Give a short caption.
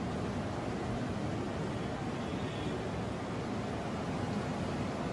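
Fast floodwater torrent rushing past.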